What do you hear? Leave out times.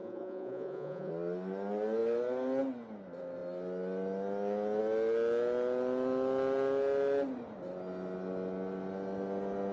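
Lambretta scooter's Targa Twin 275cc twin-cylinder two-stroke engine run hard on the road.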